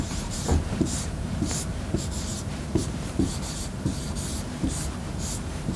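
Chalk writing on a chalkboard: a faint run of short scratching strokes with light taps as letters and brackets are drawn.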